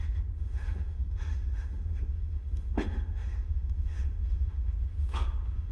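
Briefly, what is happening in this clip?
A person breathing heavily in quick, uneven gasps close to the microphone, over a steady low rumble.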